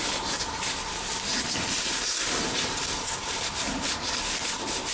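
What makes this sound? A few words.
cloth wiping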